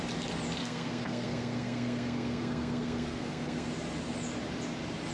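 Steady engine hum with its low drone held on one pitch throughout, over general street background noise, with a few faint clicks.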